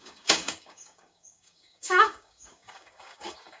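A dog fetching a tossed toy ball: a sharp knock about half a second in, then faint scuffles and a few tiny high squeaks as it picks the ball up.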